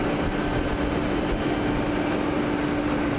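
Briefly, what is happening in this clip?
Crane truck's Cummins ISX diesel engine running steadily while driving the hydraulics of its Altec telescopic crane as the boom swings and raises, with a steady droning tone throughout.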